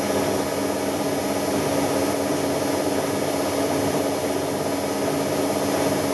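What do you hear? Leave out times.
Hoover Optima WMH148 washing machine in a spin-only cycle set to 1400 rpm, spinning at a steady high speed: a steady motor whine over the rush of the drum.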